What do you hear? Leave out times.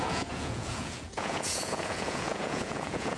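Passenger train's locomotive air horn sounding a chord in three blasts, two long and one short, over the steady rolling noise of the train on the rails, which carries on alone after the horn stops.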